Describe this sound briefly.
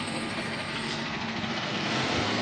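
City street traffic noise with a truck's engine running.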